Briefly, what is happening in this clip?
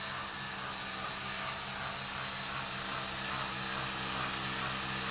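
Propellers and motors of a Vector 450 VTOL model aircraft running while it hovers: a steady buzz with high whistling tones.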